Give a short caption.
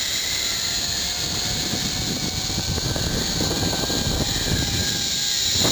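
Zipline trolley pulleys running along the steel cable: a steady rushing whir with a faint whine that slides in pitch, growing louder as the ride goes on.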